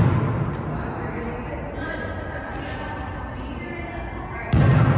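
Basketball striking a hard gym floor twice, about five seconds apart, each thud echoing in the large hall.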